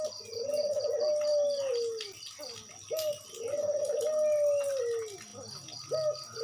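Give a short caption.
Barbary dove (burung puter) cooing.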